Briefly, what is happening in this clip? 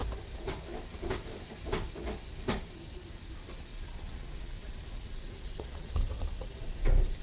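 Kitchen utensils at work on food preparation: scattered clicks and knocks over a steady background hiss.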